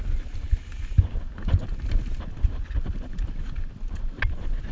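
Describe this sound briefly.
Mountain bike riding fast down a dirt forest singletrack: wind buffeting the camera microphone as a steady low rumble, with frequent sharp clicks and rattles from the bike as it bounces over the rough trail.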